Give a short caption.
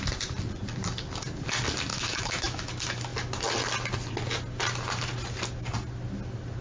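Wax paper wrapper of a 1978 Topps hockey pack crinkling as it is torn open, and the cardboard cards rustling and clicking as they are handled: a run of scattered crackles and rustles, with a low steady hum underneath.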